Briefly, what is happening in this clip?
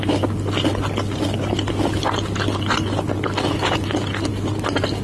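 Close-miked biting and chewing of crispy, batter-coated fried chicken: a dense run of sharp crackly crunches from the fried crust, going on throughout, with a steady low hum underneath.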